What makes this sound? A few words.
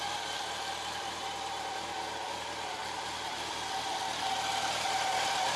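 motorcycle engine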